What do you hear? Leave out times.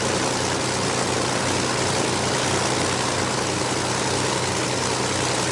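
A de Havilland Mosquito's two Rolls-Royce Merlin V-12 engines running steadily with propellers turning, with an even low pulsing throughout.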